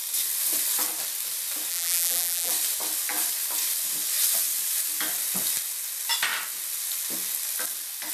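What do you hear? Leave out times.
Chopped ham and luncheon meat sizzling steadily in oil in a stainless steel frying pan, with a wooden spoon scraping and knocking against the pan many times as the meat is stirred.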